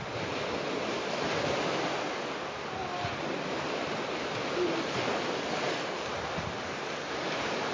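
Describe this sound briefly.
Sea surf washing steadily on the shore.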